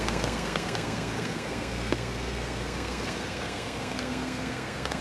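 Steady rain on wet ground, with scattered ticks of drops; a passing vehicle's low rumble fades out about half a second in.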